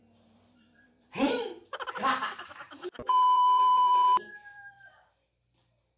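A rooster crowing, then a loud, steady test-pattern beep lasting about a second, the tone laid under glitching TV colour bars.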